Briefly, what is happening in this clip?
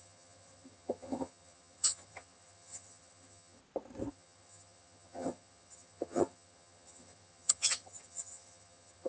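Stabilo Woodies crayons handled in one hand, knocking and clicking against each other in short, separate taps.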